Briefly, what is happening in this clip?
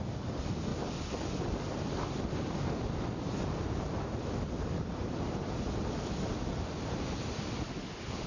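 Wind buffeting the microphone over a steady rush of waves and water at sea, with no distinct engine note standing out.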